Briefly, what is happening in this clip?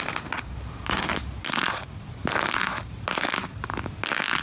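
Long fingernails scratching and flicking objects on a cardboard fidget board.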